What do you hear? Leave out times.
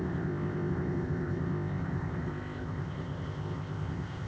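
Commercial riding mower's engine running steadily under load while cutting grass, with its blades spinning.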